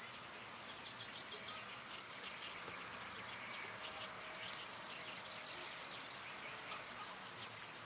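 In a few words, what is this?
insect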